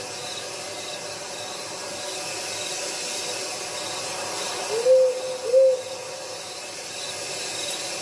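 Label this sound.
owl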